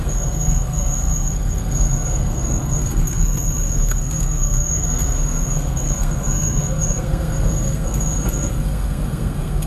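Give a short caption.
A car driving slowly, heard from inside the cabin: a steady low rumble of engine and tyres.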